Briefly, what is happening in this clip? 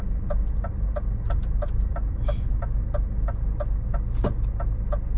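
Inside the cab of a Scania 500S truck.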